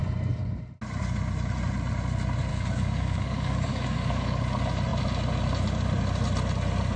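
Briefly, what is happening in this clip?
Fendt 209P tractor's diesel engine running steadily under load while pulling a belt merger through cut ryegrass.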